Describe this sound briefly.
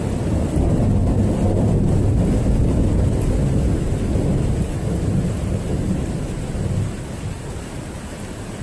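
Rolling thunder over steady heavy rain.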